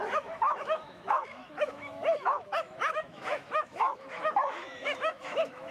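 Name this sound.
dog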